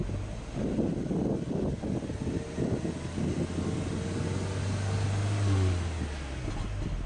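Subaru Legacy 2.5GT tS's turbocharged flat-four boxer engine running, heard at its quad tailpipes. The exhaust note climbs in pitch and loudness to a peak about five and a half seconds in as the engine is revved, then falls back.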